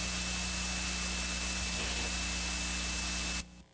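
Steady hiss and static from a blank stretch of VHS tape playback, with a low mains hum and a faint steady high whine underneath. It cuts off suddenly near the end.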